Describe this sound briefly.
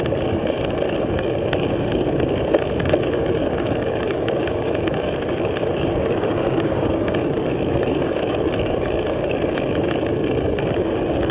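Steady wind rush and road rumble picked up by an action camera on a road bike's handlebars while riding, with a few sharp clicks along the way.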